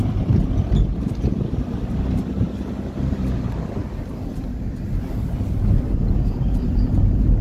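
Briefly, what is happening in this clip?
Car driving, heard from inside the cabin: a steady low rumble of engine and road noise, with wind rushing over the microphone.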